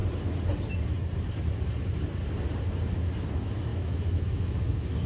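Steady low rumble of an Enterprise passenger train running, heard from inside the driving van trailer's cab.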